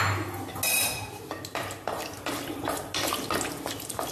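Cashew nuts frying in oil and ghee in a kadai while a wooden spatula stirs them, knocking and scraping against the pan many times, with one louder knock about a second in.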